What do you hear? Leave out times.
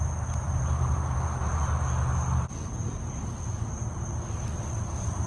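Steady, high-pitched chirring of a night-time insect chorus.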